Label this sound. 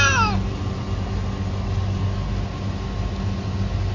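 cat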